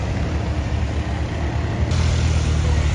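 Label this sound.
light aircraft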